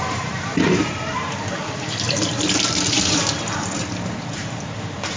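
A sharp knock about a second in, then water pouring in a short hissing stream for about a second and a half: a little water being added to the fried spice masala.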